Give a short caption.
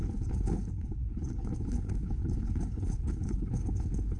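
Steady low rumble of a moving bicycle: wind buffeting the microphone together with the tyres rolling over the trail surface.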